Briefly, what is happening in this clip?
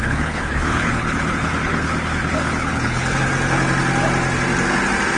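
Truck engine starting and running, its pitch rising and falling as it revs.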